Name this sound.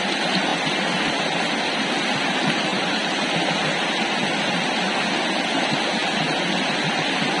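stream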